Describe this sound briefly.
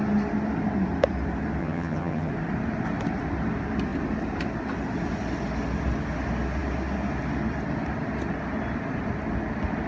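Steady low background rumble.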